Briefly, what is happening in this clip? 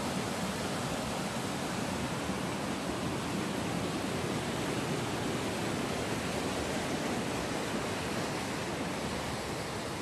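Mountain creek rushing over boulders and small cascades.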